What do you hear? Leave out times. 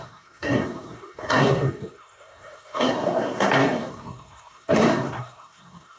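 Cookware being handled.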